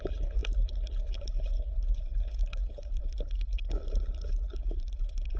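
Underwater water sound: a steady low rumble of moving water with scattered small clicks and crackles.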